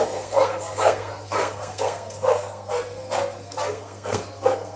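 Rottweiler and Akita play-fighting: a rapid run of short dog vocal sounds, about three a second.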